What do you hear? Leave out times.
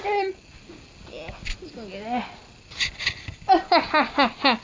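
A person laughing.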